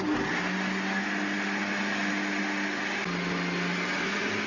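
Countertop jug blender switched on, its motor starting suddenly and running loud and steady as it blends a runny hazelnut and milk mixture. The motor's pitch drops about three seconds in, then rises again a second later.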